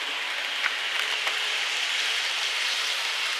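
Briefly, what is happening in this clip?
N-gauge model train running on track.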